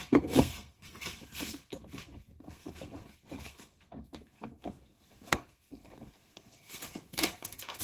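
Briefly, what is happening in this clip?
Pomeranian digging and chewing in a cardboard box of styrofoam packing: irregular scraping, crackling, tearing and knocks of cardboard and foam.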